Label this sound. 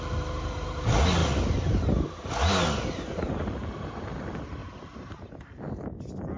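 motorcycle engine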